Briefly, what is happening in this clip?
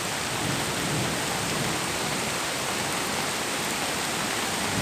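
Rain falling.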